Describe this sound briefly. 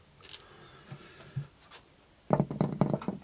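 Budgies giving short, high chirps.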